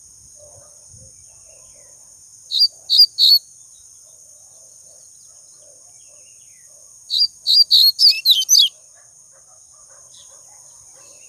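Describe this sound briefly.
Papa-capim (Sporophila seedeater) singing.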